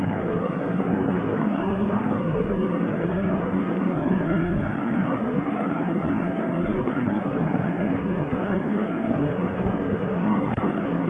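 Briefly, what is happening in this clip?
Paramotor trike's Fresh Breeze Monster two-stroke engine and propeller running steadily in flight.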